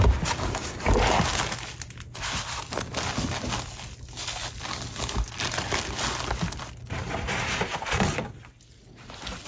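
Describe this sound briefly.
Clear plastic packaging sleeves rustling and crinkling as they are handled, in irregular spells with short pauses.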